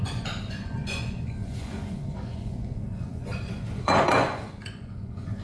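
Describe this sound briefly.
Ceramic bowls and a metal spoon clinking and knocking as shredded cabbage is tipped from one bowl into another and a spoon is taken up to stir it. Light clicks and scrapes throughout.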